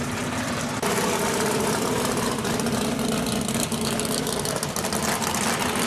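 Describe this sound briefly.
Drag cars' big V8 engines running at low revs as the cars idle and roll slowly through the pits. The engine note changes several times as one car gives way to the next.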